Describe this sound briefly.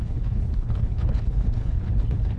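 Steady low rumble of a car driving on a wet road, heard from inside the cabin, with rain pattering on the windshield as scattered light ticks.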